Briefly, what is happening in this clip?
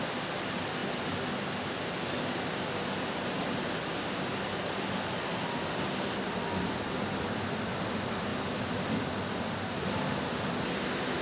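Zinser 668 simplex (roving frame) and the surrounding spinning-mill machinery running: a loud, steady, rushing noise with a low hum underneath.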